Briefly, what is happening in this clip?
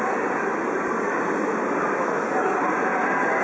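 Crowd ambience at a busy pedestrian crossing: many voices mixing into a steady murmur over a continuous city rumble.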